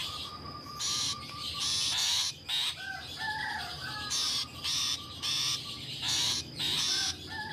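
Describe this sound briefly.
Long-tailed shrike (pentet) calls played as a trapping lure: harsh, rapid chattering in many short bursts with brief gaps.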